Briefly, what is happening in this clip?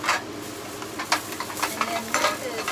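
Thin plastic bag crinkling and rustling as artificial flowers are pulled out of it.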